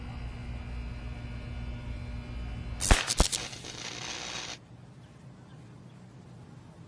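A steady electrical hum, then two sharp cracks about a third of a second apart as a power line arcs over at the top of a utility pole, where a red-bellied woodpecker has shorted it. A sizzling buzz follows for about a second and a half and cuts off suddenly.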